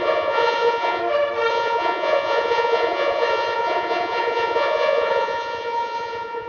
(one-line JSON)
{"title": "Last post at the Menin Gate in Ypres", "date": "2008-05-11 20:00:00", "description": "This daily tribute (performed by a team of local buglers) serves to honour the memory of the soldiers of the British Empire, who fought and died in the immortal Ypres Salient during the First World War.", "latitude": "50.85", "longitude": "2.89", "altitude": "22", "timezone": "Europe/Brussels"}